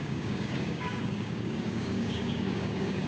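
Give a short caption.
Road traffic noise heard from a moving vehicle in city traffic.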